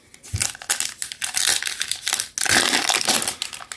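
Foil wrapper of a 2021 Topps Chrome Platinum Anniversary trading-card pack crinkling and tearing as it is opened by hand, in irregular bursts of crackle that are loudest in the second half.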